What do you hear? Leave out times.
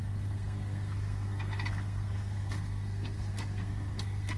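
Steady low engine hum of a boat's machinery running at a constant speed, with scattered faint clicks.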